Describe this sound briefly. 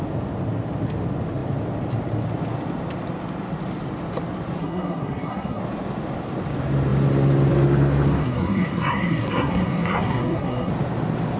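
Steady engine and tyre noise of a car driving, heard from inside the cabin.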